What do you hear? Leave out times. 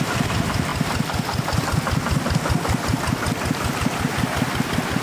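Engine of a small farm tractor running steadily with a fast, even knock, over water rushing across the road.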